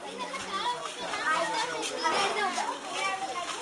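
A group of children shouting and chattering, many voices overlapping at once with no clear words.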